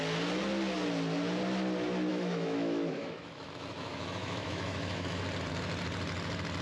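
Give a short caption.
Chevrolet Nova no-prep drag car's engine being revved.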